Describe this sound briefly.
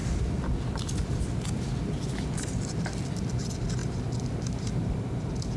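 Paper rustling and crinkling as hands fit cut-out notebook-paper pentagons and hexagons onto a curved paper model, with many small irregular ticks and scrapes over a low steady room hum.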